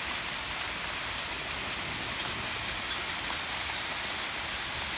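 Steady rain falling on a wet paved patio, an even hiss of drops splashing on the slabs.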